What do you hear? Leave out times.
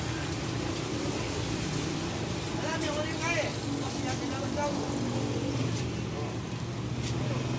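Voices of several people talking, unclear and off-mic, over a steady low hum that runs without a break.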